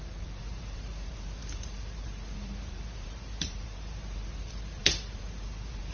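Clear slime pressed and poked with fingertips, giving a few scattered sharp sticky clicks and pops, the loudest about five seconds in, over near silence.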